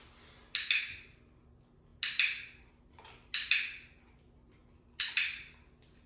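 Four sharp clicks, about a second and a half apart, each trailing off over half a second.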